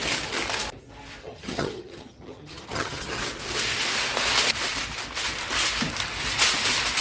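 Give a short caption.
Aluminium foil crinkling and rustling as it is pulled over and pressed around a baking pan, in irregular crackles.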